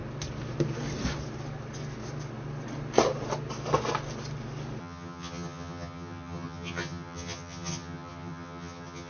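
Bowman's Best baseball cards and a wrapped pack being handled: scattered short rustles and card flicks, a few louder ones in the middle, over a steady low hum.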